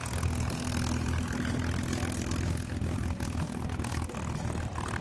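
P-51D Mustang's Packard Merlin V12 engine running at low power as the plane taxis, a steady low drone with propeller noise.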